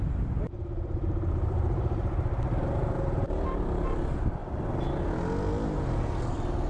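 KTM motorcycle's engine running as it rides off along the road. The engine note rises and falls a couple of times as the bike picks up speed.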